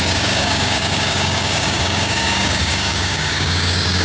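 Air-cooled single-cylinder motorcycle engine idling steadily and quietly. It is running on a new ignition coil, spark plug cap and carburetor repair kit, and its speed holds even rather than rising and falling, the fault the mechanic had put down to a bad coil.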